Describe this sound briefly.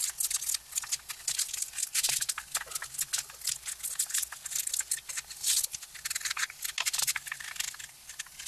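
Small knife blade scraping and prying a dry paper pastedown off a bookboard.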